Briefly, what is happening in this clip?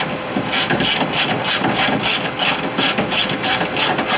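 Hand ratchet clicking in several quick runs with short pauses between them as the window regulator's mounting bolts are tightened down inside a car door.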